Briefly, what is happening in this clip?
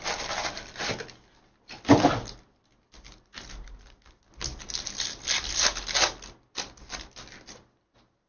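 Hands opening a Topps Chrome Logofractor cardboard box and pulling out the card packs: irregular bursts of cardboard rustling, tearing and wrapper crinkling, with a few light thunks.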